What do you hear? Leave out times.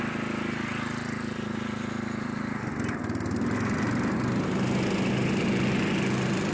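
Murray lawn mower's engine running steadily while the mower picks up leaves.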